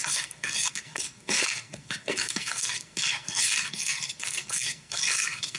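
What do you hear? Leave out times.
A fork whisking a dry flour and protein-powder mix in a plastic mixing bowl.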